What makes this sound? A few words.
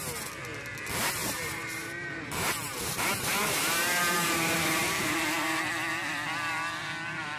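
ATV engine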